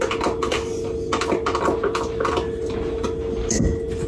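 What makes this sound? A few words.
kitchen utensil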